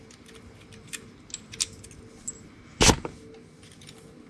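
Light metallic clicks as a clutch assembly and its washer are handled and fitted onto the engine shaft of a 125cc ATV, with one sharp metal clank about three seconds in.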